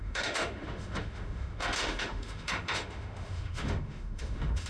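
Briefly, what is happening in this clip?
Scattered metal clicks and knocks as a spanner works bolts loose from a table saw's side extension and the bolts and tabletop are handled, about a dozen separate taps with no steady machine sound.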